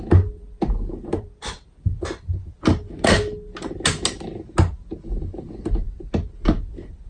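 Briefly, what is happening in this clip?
Schaublin 70 lever-operated turret carriage worked by hand with its capstan handwheel: a series of sharp metal clicks and clunks, with a rolling rumble while the carriage is racked along the bed.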